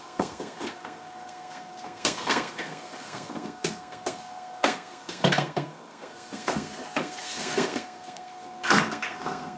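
Irregular knocks, clunks and scrapes of cleaning things being handled and moved about on a wooden floor, the loudest about two, five and eight and a half seconds in, over a faint steady hum.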